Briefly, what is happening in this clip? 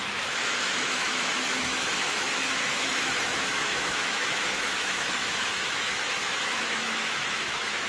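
O-gauge model train running on three-rail track.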